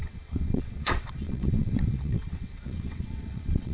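A corrugated rubber boot being pushed and worked by hand onto a rod on a bare gearbox casing. Irregular rubbing and handling noise with small knocks, a short sharp sound about a second in and a louder thump near the end; the boot is a tight, difficult fit.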